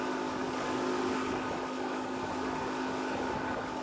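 Outboard motor running the boat at speed, a steady engine drone with a few held tones, over the rush of the churning wake.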